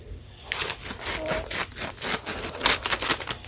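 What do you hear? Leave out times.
Folded notebook-paper envelope being handled and torn open by hand.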